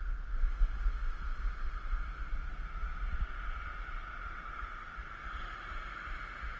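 Wind buffeting a GoPro Hero 3 Black's microphone: an uneven low rumble that eases off after about four seconds, over a steady hiss.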